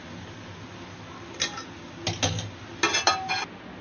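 Metal cookware clinking: a few sharp knocks of a pot and utensils about one and a half seconds in, then a short burst of clattering metal that rings briefly near the end.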